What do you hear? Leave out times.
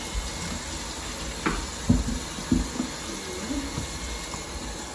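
Tap water running steadily into a stainless steel sink while plantains are peeled and rinsed under it, with scattered knocks and clunks.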